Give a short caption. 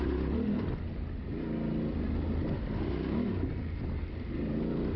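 Adventure motorcycle engine running continuously as it picks its way down a rocky trail, its revs rising and falling with the throttle.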